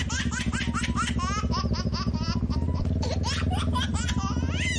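High-pitched laughing, a quick run of short rising "ha" sounds about five a second, over the steady low running of a Kawasaki Ninja 650's parallel-twin engine.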